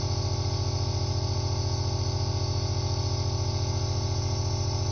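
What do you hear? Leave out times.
Compressor nebulizer running steadily: a constant motor hum under the hiss of air and mist passing through the medication cup and face mask.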